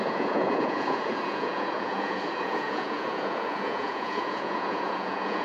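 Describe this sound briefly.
Tank cars of a long freight oil train rolling steadily past close by: continuous rumble and rattle of wheels on the rails.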